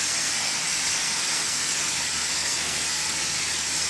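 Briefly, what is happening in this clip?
Large bandsaw sawmill machinery running steadily.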